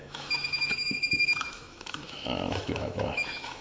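NAPCO iSecure wireless LCD keypad giving one steady, high-pitched beep about a second long as its reset key is pressed.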